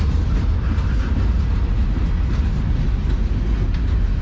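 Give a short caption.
Freight cars of a long manifest train rolling slowly past: a steady low rumble of steel wheels on rail, with faint scattered clicks.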